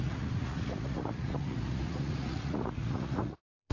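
Motorcycle engines running in busy street traffic. The sound cuts out briefly near the end, then a motorcycle engine runs louder close by.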